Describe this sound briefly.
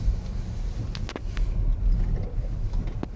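A low, steady rumble inside the cabin of a SsangYong XLV driving slowly over a rough dirt track.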